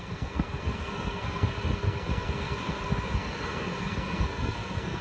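Wind buffeting the microphone in irregular low gusts over a steady hum of road traffic.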